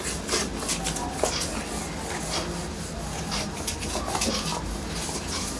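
Cloth wiping a whiteboard: faint, scattered rubbing and brushing strokes across the board.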